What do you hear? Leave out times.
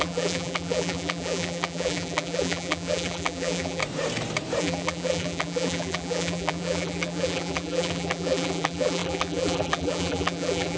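Roll die cutting machine running, cutting corrugated paper cup sleeves: a steady hum under a fast, even rhythm of machine strokes.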